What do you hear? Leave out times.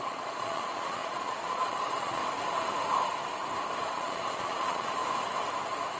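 Steady road and wind noise of a car driving, an even hiss with no distinct events.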